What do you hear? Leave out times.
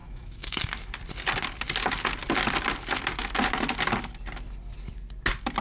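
Hands crushing blocks of dyed gym chalk: the crunchy outer shell cracks and the chalk crumbles into powder in repeated dense crunches.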